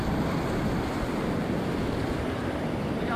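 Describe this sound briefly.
Steady rush of whitewater rapids on a river running at about 500 cfs, heard from a kayak close to the water.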